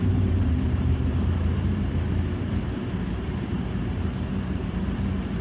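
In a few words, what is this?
hum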